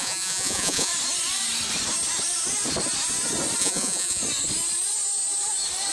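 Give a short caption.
Radio-controlled off-road buggy's motor running around a track, its high whine rising and falling as the throttle is worked.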